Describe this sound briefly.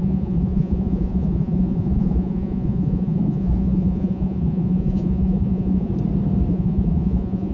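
Airbus A320 taxiing, heard inside the cabin: the engines at low taxi power make a steady hum with a low rumble under it.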